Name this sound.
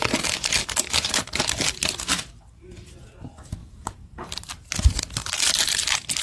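foil wrapper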